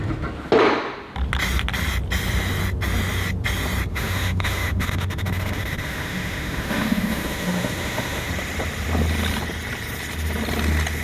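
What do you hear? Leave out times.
Aerosol spray-paint can hissing as paint is sprayed onto a steel auger, in long passes broken by short pauses.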